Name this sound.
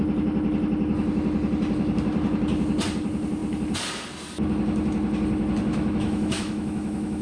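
air compressor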